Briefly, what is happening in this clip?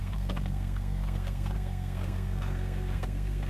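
Mini excavator's engine running steadily while it grades dirt, with scattered clanks and clicks over the engine note.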